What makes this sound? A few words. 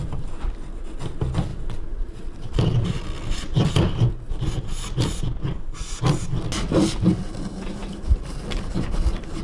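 knife sawing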